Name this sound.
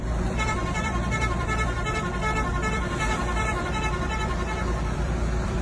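car horn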